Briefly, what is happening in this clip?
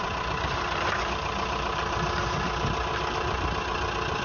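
JCB 210S backhoe loader's diesel engine running steadily while the backhoe is worked.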